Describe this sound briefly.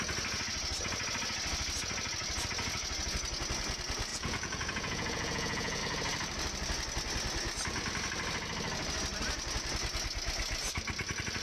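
Single-cylinder diesel engine of a Yuvraj 215 mini tractor idling steadily, with a fast, even beat.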